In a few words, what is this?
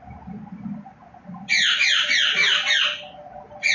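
parakeet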